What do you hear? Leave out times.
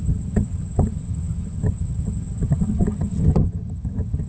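Water splashing and knocks on a kayak hull as a redfish is netted and lifted.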